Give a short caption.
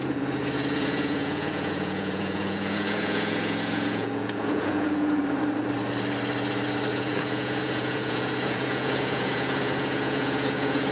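The 1994 Ford F-150's 5.0-litre V8 is heard from inside the cab as the truck pulls away through the gears.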